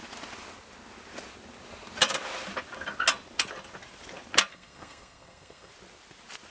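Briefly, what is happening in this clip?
Metal clanks and clicks as the chimney-topped upper section of a homemade aluminium stove is set onto its base and its clip latches are snapped shut.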